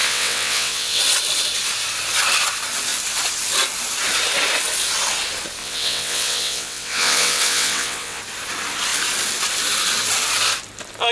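Garden hose spray nozzle spraying water onto a pickup truck's body, a continuous spray that swells and fades as the stream moves over the panels, then cuts off sharply shortly before the end.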